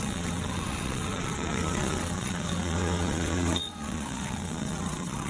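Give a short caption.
Motorcycle engines running at low speed on a rough dirt track.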